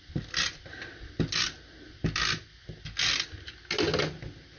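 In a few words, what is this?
tape runner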